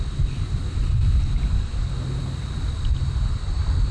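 Outdoor pond ambience: a low, uneven wind rumble on the microphone with a steady high insect drone over it and a few faint chirps.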